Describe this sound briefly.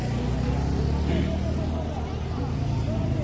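Steady low rumble of motor traffic on a hill road, with people's voices faintly in the background.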